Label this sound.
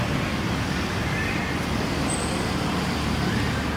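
ambient rumble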